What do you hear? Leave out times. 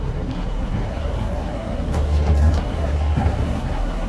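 Class 156 diesel multiple unit's underfloor Cummins diesel engine running, heard inside the carriage as a steady low hum.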